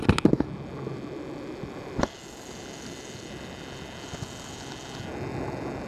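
Camera handling noise: a quick series of clicks and bumps as the camera is moved, and another sharp click a little after two seconds. Underneath is a steady low outdoor rumble with a faint high whine that stops a little after five seconds.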